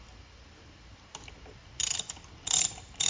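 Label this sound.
ratchet wrench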